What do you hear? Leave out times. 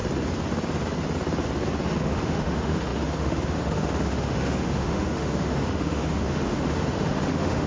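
Helicopter hovering overhead during a hoist rescue, its rotor and engine running steadily and loud.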